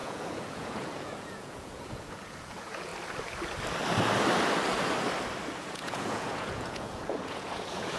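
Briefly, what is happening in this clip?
Small sea waves breaking and washing up a pebble beach, swelling in three surges and easing between them.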